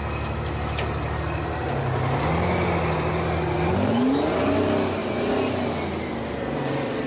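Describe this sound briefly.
Twin-turbo two-stroke Detroit Diesel V12 in a John Deere 6030 tractor accelerating.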